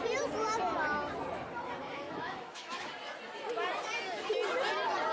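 Indistinct chatter of children and adults, growing louder and busier about four and a half seconds in.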